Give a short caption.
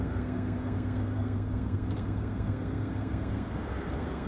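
A car driving, heard from inside the cabin.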